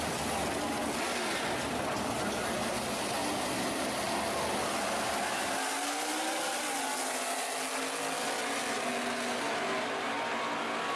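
Two drag cars' engines running loud at the starting line, then launching and accelerating hard down the strip, the engine pitch climbing about five and a half seconds in as the deep rumble falls away with the cars pulling off.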